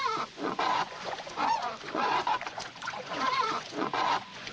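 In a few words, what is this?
animal calls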